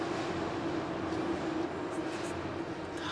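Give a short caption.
Metro train running in the underground tunnel.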